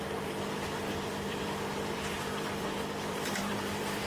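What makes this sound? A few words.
electrical hum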